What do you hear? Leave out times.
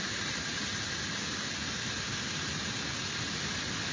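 Steady roar of the Bản Giốc waterfall close by, mixed with the steady drone of the boat's motor and a thin high whine.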